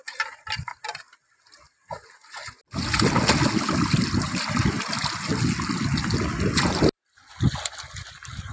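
River water splashing and sloshing as it is scooped up by hand and splashed onto a face. The main run is loud and lasts about four seconds, starting a little over two seconds in and cutting off abruptly. Scattered small splashes come before it.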